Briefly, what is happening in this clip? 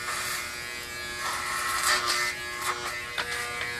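Corded electric hair clippers running with a steady buzzing hum, crackling in repeated short strokes as the blades cut through hair.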